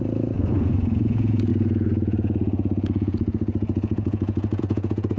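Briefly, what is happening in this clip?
Off-road vehicle engine running steadily while under way.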